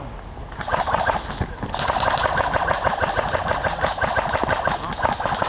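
Airsoft guns firing rapid bursts: a fast run of sharp clicks that starts about half a second in and keeps going, densest from about one and a half seconds in.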